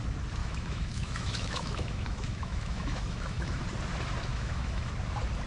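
Wind on the microphone making a steady low rumble, with faint scattered ticks and chirps above it.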